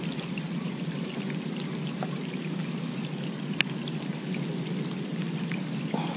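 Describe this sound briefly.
Steady rain.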